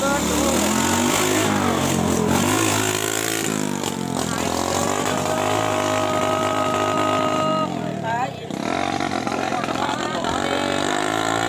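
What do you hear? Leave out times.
Traditional Thái folk singing with long, held, slightly wavering notes.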